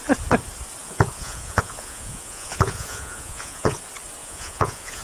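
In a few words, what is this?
knocking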